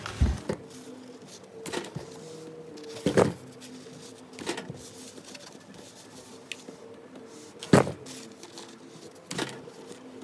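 Steam iron pressed and slid along a folded fabric bias strip on an ironing board, with fingers folding the fabric: about six soft knocks and rustles spread out, with quiet between.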